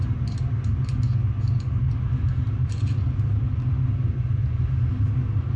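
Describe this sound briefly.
Steady low rumble, with scattered light clicks and taps of small metal and plastic 3D-printer parts being handled as the X-axis timing belt is threaded.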